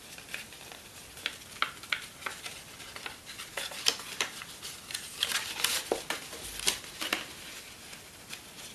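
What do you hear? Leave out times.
Stiff elephant-hide paper crackling and rustling in the hands as its pre-creased folds are pushed together, with many short, irregular crisp snaps.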